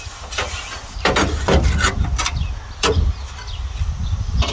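A 1964 Chrysler's radiator being worked up and out of the engine bay: metal scraping and knocking against the radiator support in a few short bursts, the loudest about one and a half seconds in, another around three seconds in and one near the end.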